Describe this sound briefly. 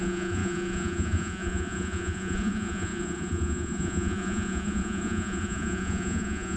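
Heavy-lift quadcopter's electric motors and propellers buzzing steadily in flight, heard from a camera mounted on the craft, the pitch dipping and rising a few times as the throttle changes. A low rumble runs underneath, with a thin high whine throughout.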